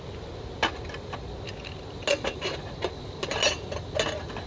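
Small titanium camp cup and lid clinking and tapping as they are handled and set down on a metal camp table: a series of sharp metallic clinks, the two loudest a little over two and about three and a half seconds in.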